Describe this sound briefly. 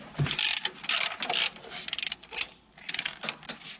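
Hand ratchet clicking as bolts are backed out on a 5.9 Cummins diesel engine. Scattered clicks and short runs come first.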